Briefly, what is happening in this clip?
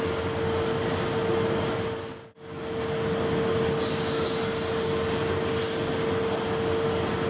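ESAB Translas 3020 laser welding system running.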